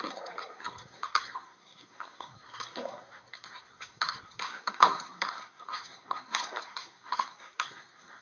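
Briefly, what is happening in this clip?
A dog playing with a big ball on a lawn: irregular thumps and scuffs as it paws and noses the ball and scrambles after it.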